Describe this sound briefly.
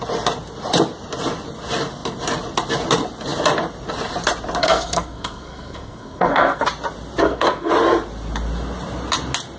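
White plastic washing-machine agitator clicking and knocking against its drive shaft and the table as it is wiggled loose and pulled off, after its screws have been backed out.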